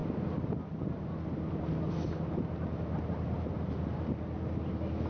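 Sightseeing ship's engine running steadily under way, a constant low hum, with wind rumbling on the microphone.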